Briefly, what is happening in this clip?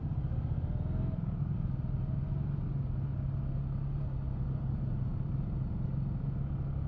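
Motorcycle engine running steadily on the move.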